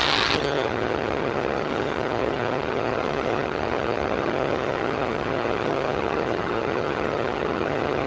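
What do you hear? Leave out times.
A steady rushing noise outdoors with a low rumble underneath.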